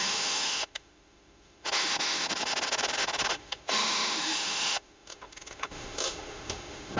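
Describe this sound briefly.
Cordless drill driving a bottom tap to thread holes in a metal flat bar.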